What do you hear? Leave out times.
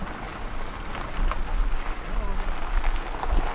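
Vehicle driving along a gravel dirt road: a steady low rumble from the road, with the constant crunch and ticking of gravel under the tyres.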